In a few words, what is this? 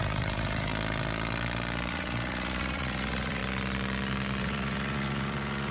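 engine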